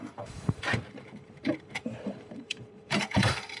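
Light clicks, knocks and rustling as a small model airplane is picked up off a shelf and handled, with a louder rustle near the end.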